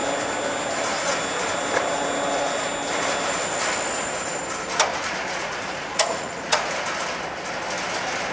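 Steady mechanical noise of a ferry's deck machinery, with a faint hum over the first few seconds and several sharp metallic clanks, about two, five, six and seven seconds in.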